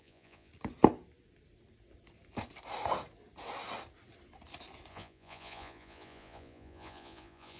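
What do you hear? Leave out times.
A cardboard gift box handled and opened, its crinkly wrapping paper rustled and folded back and a paper card drawn out: scattered rustling and light taps.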